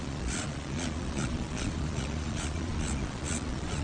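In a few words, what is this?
dog breathing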